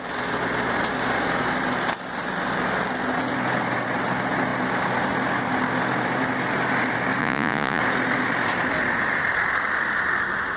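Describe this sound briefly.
New Holland 7630 tractor's diesel engine running with its articulated side-arm mower head spinning, a steady engine hum under a broad whirring hiss.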